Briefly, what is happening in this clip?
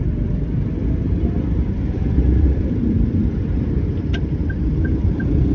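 Steady low rumble of a Daihatsu Terios's engine and tyres heard inside the cabin in slow traffic.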